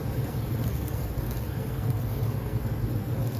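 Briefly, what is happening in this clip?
Commercial gas grill with charcoal cooking chicken: a steady rushing noise with a low hum.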